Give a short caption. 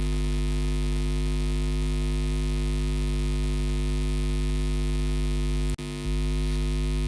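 Steady electrical mains hum, a low buzz with a row of overtones above it, picked up in the recording.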